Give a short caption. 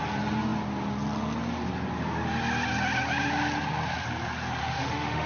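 Drift cars sliding sideways through a corner: engines revving up and down at high rpm, several at once, over the steady squeal of tyres skidding.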